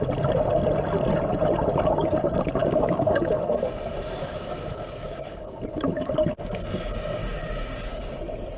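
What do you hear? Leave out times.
Scuba regulator breathing heard underwater.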